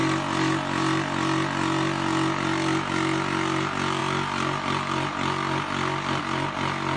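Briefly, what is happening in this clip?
Electric vibration motor on a QT4-40 block-making machine running, shaking the steel mould frame with a loud, steady hum and a dense rattle as it compacts concrete into a curbstone.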